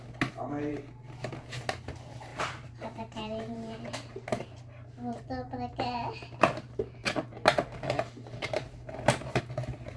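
Small white cardboard product boxes and their packaging being handled and opened: scattered taps, scrapes and rustles, with quiet voices now and then.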